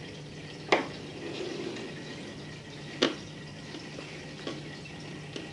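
Aquarium water bubbling and trickling, with a faint steady hum under it. Sharp drip-like plinks break through it: two loud ones about a second and a half and about three seconds in, and a few softer ones later.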